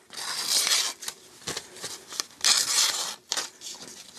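A kitchen knife's edge slicing through a sheet of paper in about three long, hissing, rustling strokes: a paper-cutting test of an edge just realigned on a ceramic honing rod.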